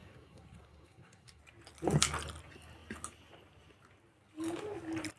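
Close-up eating sounds: rice and sauced meat squelching and being chewed as it is eaten by hand. There is a loud thud about two seconds in, and a short voice sound near the end.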